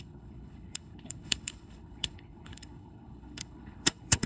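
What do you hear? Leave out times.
Small clicks, taps and light scrapes from a hand tool working a slit into the rubber gear oil supply hose up against its metal fitting, scattered irregularly with a few sharper clicks, over a faint low hum.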